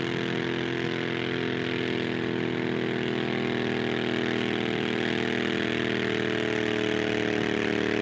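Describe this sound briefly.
A modified pulling garden tractor's engine running hard under load as it drags the weight-transfer sled, growing louder as it comes closer.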